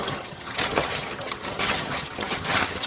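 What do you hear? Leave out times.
Plastic tarp and plastic compost bag rustling and crinkling in irregular bursts as soil is mixed by hand.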